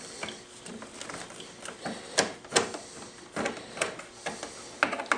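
Scattered small clicks and clatters of a screwdriver and hands taking out a Phillips screw at a motorcycle's plastic radiator guard. A few sharper knocks come a little past halfway and again near the end.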